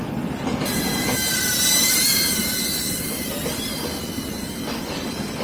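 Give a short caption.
DJI Avata FPV drone in flight: its motors and propellers whine over a steady rumbling noise.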